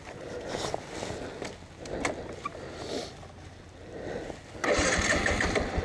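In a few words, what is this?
motorcycle engine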